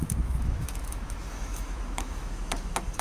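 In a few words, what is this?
hand tools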